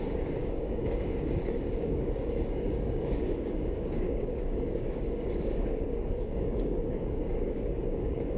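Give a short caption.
R32 subway car running at speed on the A line: a steady rumble of wheels on rail with clicking over rail joints.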